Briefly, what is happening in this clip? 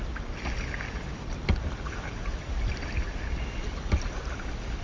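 Kayak paddling on calm water: the paddle blades dipping and dripping, with scattered small clicks and knocks, over a steady low rumble.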